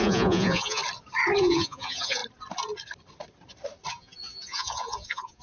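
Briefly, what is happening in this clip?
Hand swishing shredded banana stem through water in a steel bowl.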